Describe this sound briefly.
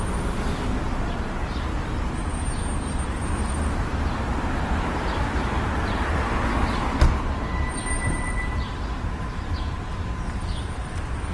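Street ambience: a steady low traffic rumble from passing and idling cars.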